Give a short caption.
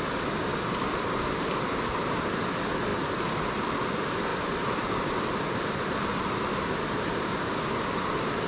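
River water rushing steadily around a wading angler.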